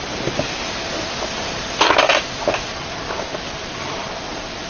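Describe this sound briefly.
Wooden sticks of a Kongming lock burr puzzle clacking against each other and knocked down onto a wooden table as the puzzle is handled piece by piece.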